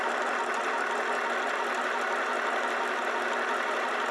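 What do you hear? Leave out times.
A few light clicks.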